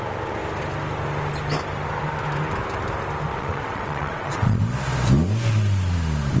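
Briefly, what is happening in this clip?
1998 Honda Civic EX's 1.6-litre D16Y8 four-cylinder engine heard through an Invidia N1 cat-back exhaust as the car drives.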